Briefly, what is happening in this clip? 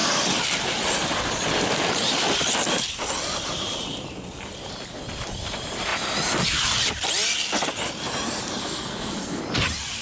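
An Arrma Kraton EXB 1/8-scale RC monster truck driving fast over gravel: the electric motor whines up and down with the throttle over the crunch and spray of its tyres on loose stone.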